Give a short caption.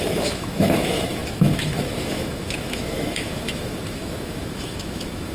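Footsteps and short crunches on a floor littered with paint chips and debris, with a few light knocks, spaced out by quiet stretches.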